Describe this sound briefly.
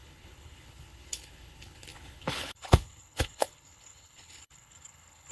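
Steady high-pitched insect trilling in the background.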